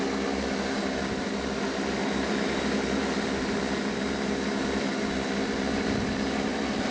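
Large agricultural spraying multirotor drone with 75 cm (30-inch) propellers hovering: a loud, steady, many-toned propeller hum.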